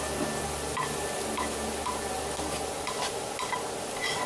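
Metal tongs clicking and scraping against a nonstick frying pan as fried chopped onions are pushed out into a bowl: a string of sharp ticks about every half second over a steady low hum and hiss.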